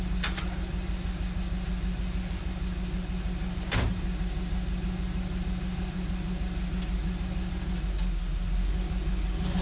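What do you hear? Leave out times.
1955 Chevy pickup's engine idling.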